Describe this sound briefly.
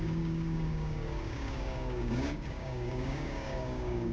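Race car engine heard from inside the car, pulling steadily up through the revs down a straight.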